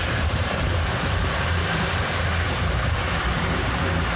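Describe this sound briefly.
Low, steady boat engine drone with wind buffeting the microphone.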